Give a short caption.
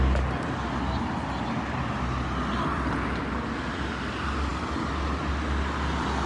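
Road traffic: steady traffic noise.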